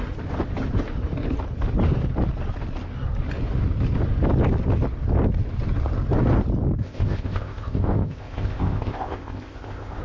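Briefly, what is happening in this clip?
Heavy wind buffeting the camera microphone on a fast downhill mountain bike descent, with tyres running over loose dirt and rocks and irregular knocks and rattles from the bike over rough ground.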